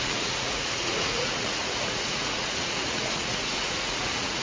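Steady hiss of heavy monsoon rain pouring down onto a flooded street.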